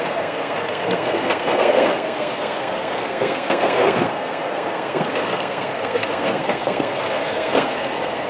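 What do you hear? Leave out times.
Indistinct chatter of a group of people working, with scattered sharp knocks and clicks as shrink-wrapped packs of plastic water bottles are handled in and out of a pickup truck's bed.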